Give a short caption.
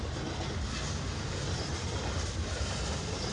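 Freight train of tank cars and covered hopper cars rolling past, a steady, loud noise of steel wheels running on the rails.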